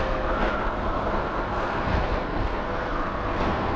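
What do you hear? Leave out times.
BMW G310R's 313 cc single-cylinder engine cruising steadily at about 6,000 rpm in sixth gear at 100 km/h, heavily mixed with wind noise on the microphone.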